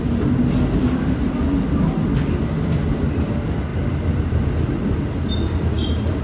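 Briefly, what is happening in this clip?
R46 subway car heard from inside, pulling out of a station and running on.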